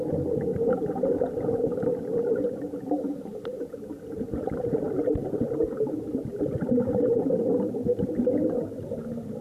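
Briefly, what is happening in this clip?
Scuba divers breathing through their regulators underwater.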